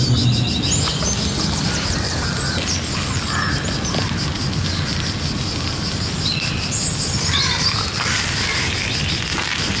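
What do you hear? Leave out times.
Insects trilling steadily in a continuous high-pitched, finely pulsing chorus, with a few short bird chirps scattered through.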